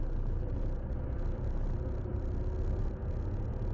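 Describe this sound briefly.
Steady low rumble of a car driving on the road, heard from inside the vehicle, with short car-horn toots.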